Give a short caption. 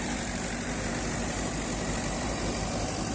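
Mahindra 585 DI tractor's four-cylinder diesel engine running steadily at about 1400–1500 rpm under load, driving a groundnut (peanut) thresher through its PTO, with the thresher's own steady running noise mixed in.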